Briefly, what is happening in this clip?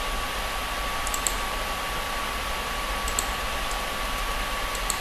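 Computer mouse clicking: a scattering of faint, short clicks, some in quick pairs, over a faint steady hum.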